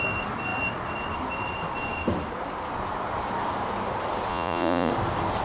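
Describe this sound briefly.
Steady street and traffic noise around a tram at a stop.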